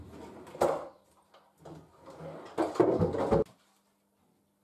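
A wooden pull-out tray in a workshop base cupboard sliding and knocking, with the tools in it rattling: a sharp knock about a second in, then a longer sliding rattle ending in a knock around three seconds in. The cupboard door is handled as well.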